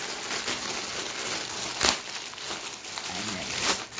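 Clear plastic wrapping crinkling continuously as hands handle and pull at the packaged bags, with one sharp, loud crackle about two seconds in.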